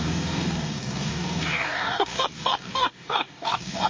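ZAZ-968 Zaporozhets' air-cooled V4 running under load as the car drives over muddy ground, its drone dropping away after about two seconds. A quick run of short high-pitched sliding calls follows, about five a second.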